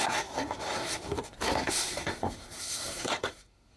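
Screwdriver scraping and prying at the plastic diaphragm cap of a VW-Audi 2.0L FSI PCV valve to pop it off: irregular scraping with several sharp clicks, the loudest about three seconds in.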